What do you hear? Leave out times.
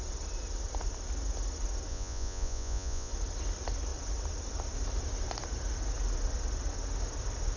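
Steady high-pitched insect chorus over a low rumble that grows gradually louder, with a few faint clicks.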